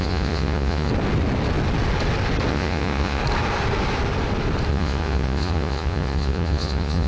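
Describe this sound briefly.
Wind buffeting the microphone of a camera carried on a moving bicycle, a loud steady rumble.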